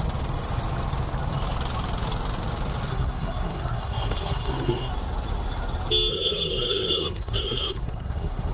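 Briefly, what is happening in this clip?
Motorcycle engine and road noise in traffic, with vehicle horns honking.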